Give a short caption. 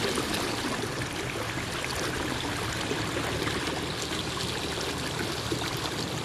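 Water trickling and rushing steadily along a kayak's hull as it glides through calm river water.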